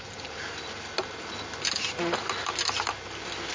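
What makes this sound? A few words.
clicks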